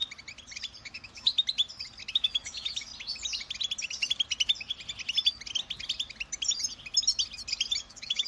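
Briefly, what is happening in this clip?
Several European goldfinches twittering together: a dense, unbroken stream of quick, overlapping high chirps. This is the goldfinch chatter that keepers play to set a caged goldfinch singing.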